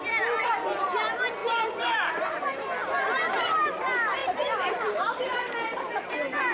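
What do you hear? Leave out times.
Indistinct chatter of many overlapping voices, none of them clear enough to make out words.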